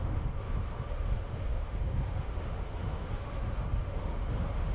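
Wind buffeting the microphone of a camera on a moving bicycle, a steady low rush with the rumble of road-bike tyres rolling on a concrete path.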